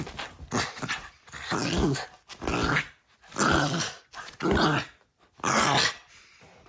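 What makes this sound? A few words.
dog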